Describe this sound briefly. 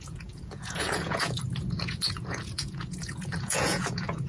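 Close-miked eating sounds of two people eating tilapia in coconut milk and rice by hand: chewing, lip smacks and sucking on fingers and fish bones, with irregular sharp wet clicks.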